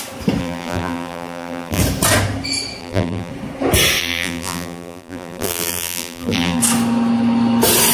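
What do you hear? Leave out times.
Automatic conveyor tray-sealing machine cycling.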